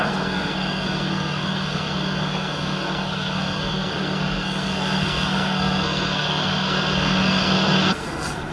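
A steady mechanical droning hum, with a low two-note hum under a hiss, that swells slightly and then cuts off abruptly about seven and a half seconds in.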